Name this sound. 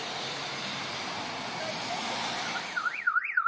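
car alarm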